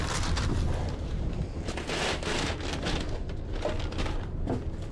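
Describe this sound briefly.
Brown paper bag rustling and crinkling as it is shaken open by hand and set on a stainless steel counter, in a run of irregular rustles, over a steady low hum.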